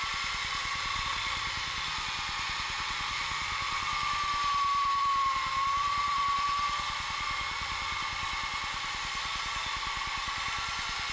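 A steady, high-pitched mechanical whine that starts suddenly just after the opening and wavers slightly in pitch, like a small motor or power tool running.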